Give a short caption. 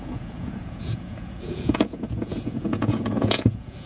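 Crickets chirping steadily, a regular high pulsing that runs under everything.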